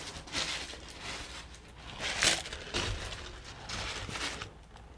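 Crumpled paper burger wrappers rustling and crinkling as they are handled and pushed aside, in a series of short bursts that stop a little before the end.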